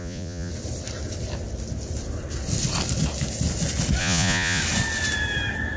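A Highland calf galloping through long grass: soft hoof thuds and rustling grass that build up about halfway through and fade near the end.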